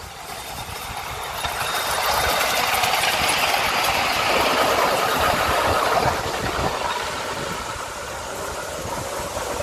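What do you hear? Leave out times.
A short, loud toot on a live steam miniature locomotive's whistle.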